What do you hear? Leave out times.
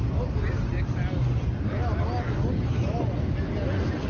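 Double-stack container train cars rolling past close by, a loud, steady low rumble of wheels on rail. Short high squeaks are scattered over it.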